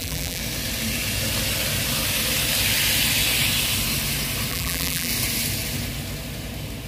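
N-scale model train running past on Kato track: a rolling hiss of wheels and motor that swells to its loudest about three seconds in and fades away again.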